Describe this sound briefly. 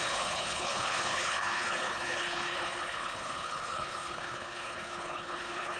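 Jet airliner engines running at taxi power.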